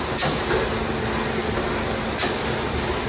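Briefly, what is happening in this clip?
Automatic can palletizer working over a conveyor of empty tinplate cans.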